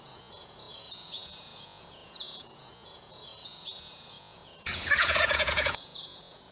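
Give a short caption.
Wild birds chirping outdoors, with many short, high, falling notes one after another.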